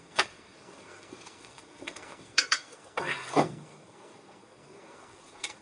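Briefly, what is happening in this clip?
Metal clinks and rattles of engine parts and hand tools being handled and set down.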